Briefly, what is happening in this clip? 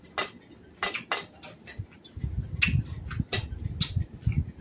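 Metal fork clicking and scraping against a plate.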